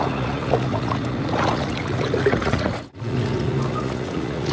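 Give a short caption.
Kayak paddle dipping into the water, with small splashes and water trickling and dripping off the blade, over a steady low hum.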